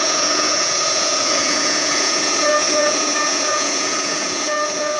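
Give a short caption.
CNC router spindle whining steadily as its bit carves a relief pattern into wood, the cutting noise mixed in with the motor's steady tones.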